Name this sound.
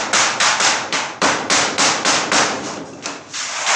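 hammer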